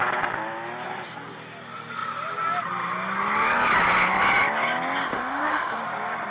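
Modified Nissan Skyline R33's RB25DET turbocharged straight-six revving hard through donuts, its pitch rising and falling, while the spinning rear tyres screech.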